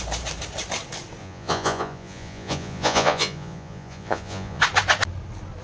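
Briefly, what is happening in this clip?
A knife striking and scraping against a cutting board while a black pomfret is cut, in short quick runs of strokes separated by brief pauses, over a low steady hum.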